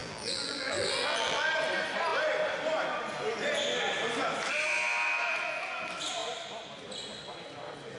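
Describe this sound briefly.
Basketball gym sounds echoing in a large hall: indistinct shouting and talk from players and spectators, a basketball bouncing on the hardwood, and short high sneaker squeaks on the court floor.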